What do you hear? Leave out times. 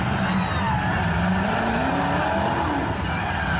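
Several demolition derby cars' engines running and revving in the arena, with voices mixed in.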